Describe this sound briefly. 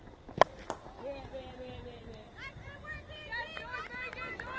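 Cricket field sound from the stump microphone.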